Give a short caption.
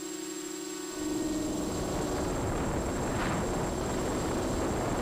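Onboard sound of a small racing quadcopter's four brushless motors (Emax 2204 2300kv) spinning unbalanced 5045 bullnose propellers, humming steadily.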